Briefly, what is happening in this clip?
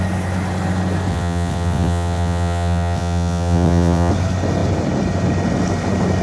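Diesel engine of a 105X rice combine harvester running steadily as it cuts rice, a constant low drone that grows gradually louder as the machine draws nearer.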